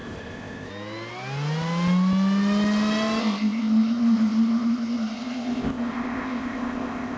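HobbyKing Bixler's electric brushless motor and pusher propeller running with a steady whine at low throttle, then throttled up between about a half and two seconds in to a higher, louder whine that holds. From about five and a half seconds in, a rush of airflow joins it as the plane is launched into flight.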